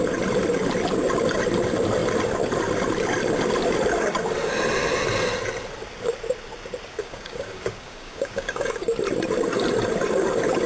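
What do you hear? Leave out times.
Scuba diver breathing through a regulator underwater.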